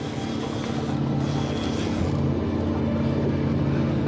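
Boat motor running steadily with a low hum, under a steady rush of water and wind.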